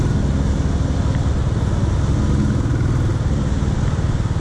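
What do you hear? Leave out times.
Royal Enfield Classic 350's single-cylinder engine running steadily while the motorcycle is ridden, with wind and road noise.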